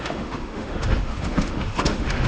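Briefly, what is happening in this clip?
Enduro mountain bike ridden fast down a steep, rough trail of roots and rocks: the bike clatters and rattles continuously over the bumps, with a steady low rumble underneath.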